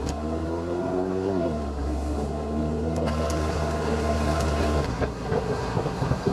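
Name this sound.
car engine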